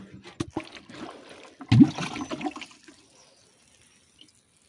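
Water spraying from a garden hose onto loose soil and seedlings, a splashing trickle. It is loudest, with a bump, about two seconds in, then settles to a softer steady spray.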